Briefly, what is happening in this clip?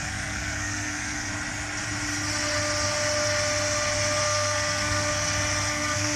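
Spindle of a three-spindle CNC wood router running with a steady whine as its bit cuts a clamped sheet of board.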